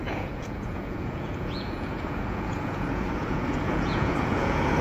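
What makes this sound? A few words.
ambient noise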